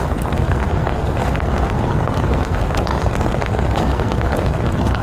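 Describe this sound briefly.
Steady rain falling, with close raindrops ticking over a low rumble.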